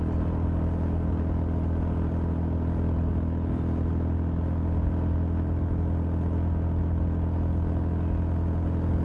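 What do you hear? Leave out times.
CrossFire Korak 125cc motorcycle's single-cylinder engine pulling under throttle.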